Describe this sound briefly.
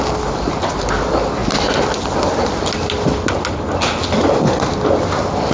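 Footsteps on a gravel- and litter-strewn tunnel floor.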